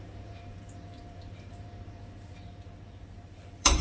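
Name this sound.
spoon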